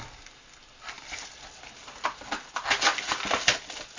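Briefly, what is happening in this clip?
Plastic wrapping crinkling and tearing as a box and packs of basketball trading cards are opened, in irregular crackly bursts with sharper rips here and there.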